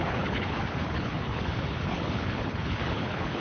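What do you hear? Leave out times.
Wind rushing and buffeting over a helmet-mounted microphone on a supermoto coasting downhill with its engine off.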